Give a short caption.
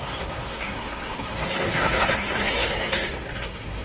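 Thick homemade liquid soap pouring in a heavy stream from a plastic basin into a plastic drum.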